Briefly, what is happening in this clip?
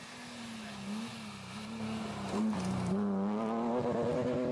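BMW M3-engined straight-six rally car revving hard, its pitch climbing and dropping again and again through gear changes as it passes at stage speed.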